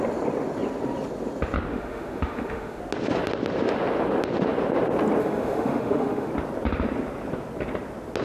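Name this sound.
fireworks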